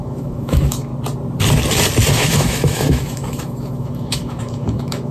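Hands handling cosmetic bottles and packaging. There is a sharp click at the start, then a rustle about one and a half seconds in with a few knocks after it, then only light ticks.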